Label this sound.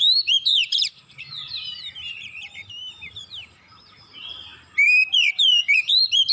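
magpie-robin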